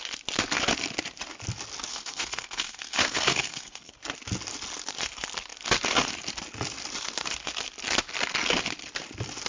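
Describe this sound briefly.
Silver foil wrappers of Topps Chrome trading-card packs crinkling and crackling as they are torn open and handled by hand, a dense, irregular run of sharp crackles.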